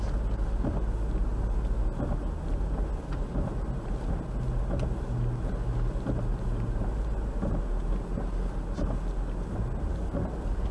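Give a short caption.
Land Rover's engine running and its tyres on wet road, heard from inside the cabin while driving, with a steady low hum that rises and falls with the driving.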